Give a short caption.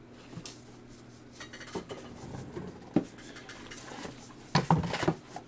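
A stack of baseball trading cards being leafed through by hand, card after card slid and flipped, giving scattered soft clicks and snaps of card stock.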